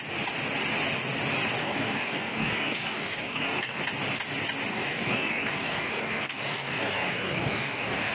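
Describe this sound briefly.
Lollipop-making machine running: a steady mechanical clatter from the chain-driven mould line and stick-inserting head, with a low hum and light clicks throughout.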